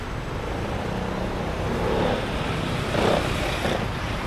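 Cars passing close by on a city street, their tyre and engine noise swelling as each goes by, loudest about three seconds in, over a steady low traffic rumble.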